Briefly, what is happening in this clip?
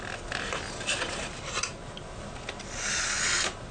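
Hands turning the front wheels and axle of a scale RC rock crawler by hand: rubber tyres rubbing under the fingers and light clicks from the plastic and metal steering and suspension parts.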